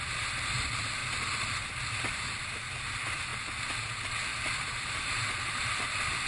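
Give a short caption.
Windsurf board sailing over choppy water: a steady rush of water and wind, broken by a few short sharp knocks.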